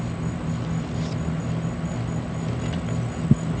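Insects chirping steadily outdoors, short high chirps repeating about three times a second, over a low steady hum.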